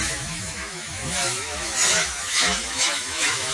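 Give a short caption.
Slowed-down sound of a lithium-ion battery pack in thermal runaway, venting and spraying burning debris: a dense rushing hiss with wavering low tones.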